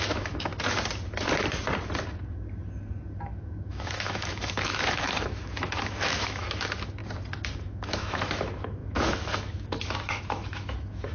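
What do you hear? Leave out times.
Brown paper bag rustling and crinkling as food items are taken out and set down on a glass tabletop.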